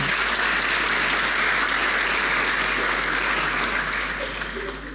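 Audience applauding, starting suddenly and dying away toward the end.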